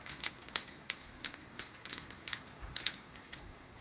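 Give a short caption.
Light, irregular clicks and taps of a mechanical pencil knocking against fingers as it is spun and flipped in the hand.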